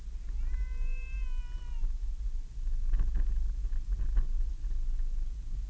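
Car driving along a road, heard from inside the cabin: a steady low road rumble, with a long high-pitched wail about half a second in and a few light knocks midway.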